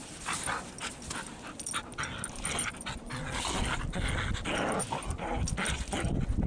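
Two dogs play-fighting in snow: scuffling, panting and short growls, with a louder flurry about five and a half seconds in.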